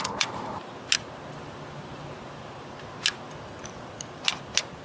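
Small metal spring clamp clicking as it is handled: a few short, sharp metallic clicks at uneven intervals, three close together at the start, one after about a second, one a little past three seconds in, and two near the end.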